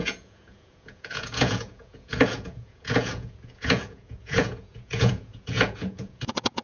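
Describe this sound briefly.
Kitchen knife chopping a green bell pepper on a cutting board.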